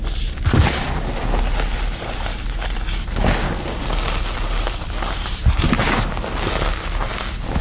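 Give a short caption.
Hands squeezing and crumbling crushed cornstarch and gym chalk powder: a dry, crunchy crumbling that swells and fades with each squeeze.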